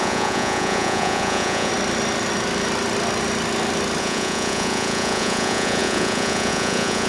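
Steady background din of a large exhibition hall: an even, unbroken hum with no distinct events.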